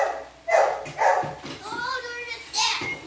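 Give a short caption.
Scattered clicks and clatter of hard plastic Hot Wheels Ultimate Garage parts being handled and fitted together, with people talking.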